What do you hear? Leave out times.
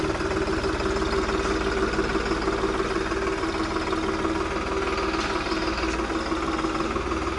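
Diesel tractor engine running steadily at a constant speed.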